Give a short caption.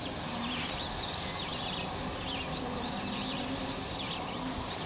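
Birds singing a dawn chorus, many short chirps and trills, over the steady hiss of flowing river water.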